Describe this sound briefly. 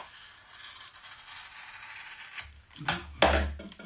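Handling of a self-adhesive hook-and-loop sanding pad as a piece is cut off and readied for sticking.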